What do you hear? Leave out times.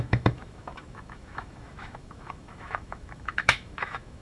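Handheld heart-shaped paper punch cutting hearts out of white cardstock.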